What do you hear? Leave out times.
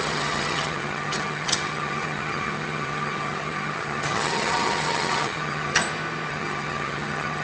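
Rapid traverse of a Colchester 18-inch variable speed lathe: over a steady machine hum.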